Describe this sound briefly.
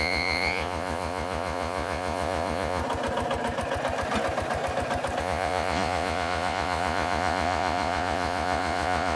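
Single-cylinder diesel engine of a Kubota RT 140 DI walk-behind tractor running steadily under load as it pulls a plough through dry soil.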